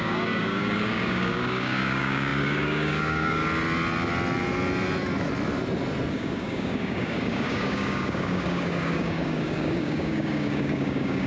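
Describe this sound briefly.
Several motorcycle engines running together on a moving ride, their pitch rising and falling again and again as the riders open and close the throttle through the bends, over steady wind rush.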